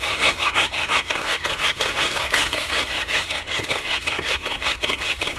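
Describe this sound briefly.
Hand saw cutting through a dry, fallen hardwood log in fast, steady back-and-forth strokes.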